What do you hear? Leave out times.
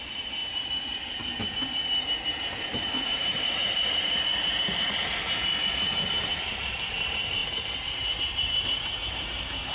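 OO-gauge model train running on the layout.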